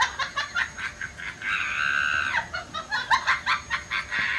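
A cat licking a surface close up, a quick run of short wet clicking licks. Two longer high squeals cut in, about one and a half seconds in and again near the end.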